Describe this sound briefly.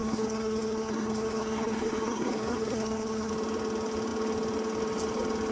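Film projector running: a steady mechanical whir and hum of the motor and film transport.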